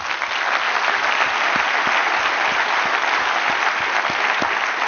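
Audience applauding, starting up at once and holding steady.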